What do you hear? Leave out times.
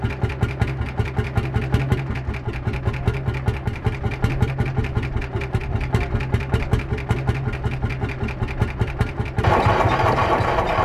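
Lanz Bulldog's single-cylinder two-stroke hot bulb engine idling with an even, rapid beat of pulses.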